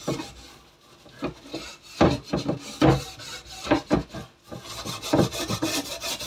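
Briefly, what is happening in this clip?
Steel wool scrubbing a wire oven rack to scour off the heaviest grime, in uneven runs of rasping strokes.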